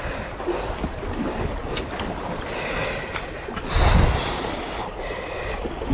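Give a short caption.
Sea washing against shoreline rocks, with wind buffeting the microphone.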